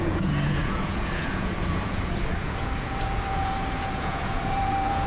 Feuerskulptur im Marzili
Jetzt Kunst No.3, Kunstinterventionen im Marzilibad, Feuerskulptur von Paul Wiedmer, ab und zu macht sich eine Flamme bemerkbar, ein Feuer das sich ins rechte Licht rückt und dem Herbst die Wärme zeigt.
Bern, Schweiz, 16 October 2011, ~15:00